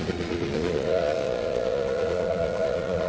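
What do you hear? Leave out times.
Narrow-gauge steam train, an NGG 16 Garratt with an NA locomotive pushing at the rear, running past.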